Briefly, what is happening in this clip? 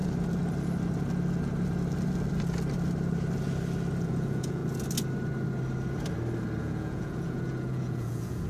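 Citroën 2CV air-cooled flat-twin engine in a Dyane, heard from inside the cabin on the move. It is loud because the exhaust's rear silencer is broken.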